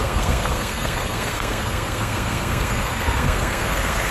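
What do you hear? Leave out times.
A vehicle's tyres rolling slowly over gravel and wet rock through a shallow creek crossing.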